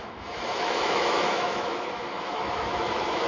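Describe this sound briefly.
Ocean drum: beads rolling across the skin of a frame drum held flat and slowly tilted, a steady rushing hiss that swells and ebbs.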